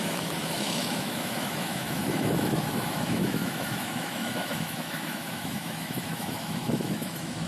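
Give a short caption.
ЭП2Д electric multiple unit departing: the loud rumble and rattle of its wheels and running gear as it passes close, slowly fading as it pulls away, with a few knocks from the track.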